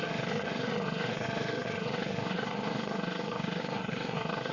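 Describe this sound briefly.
A vehicle engine running steadily.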